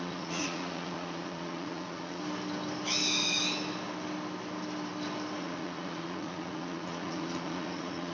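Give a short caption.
Large lathe facing a big metal flange: a steady machine hum, with the cutting tool squealing off and on in high, wavering tones.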